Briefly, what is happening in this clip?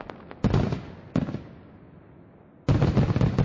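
Aerial fireworks shells bursting in a big display: about a dozen loud volleys of sharp bangs, some in quick runs, each dying away before the next.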